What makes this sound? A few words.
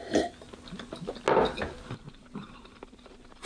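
breathing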